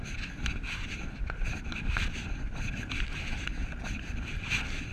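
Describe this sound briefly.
Walking noise picked up by a body-worn camera: cloth rubbing and rustling over the microphone, with irregular small knocks and wind on the microphone.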